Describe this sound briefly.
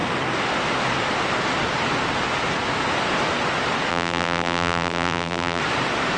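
Heavy rain falling steadily, a dense even hiss.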